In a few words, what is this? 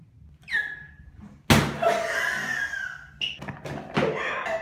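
impact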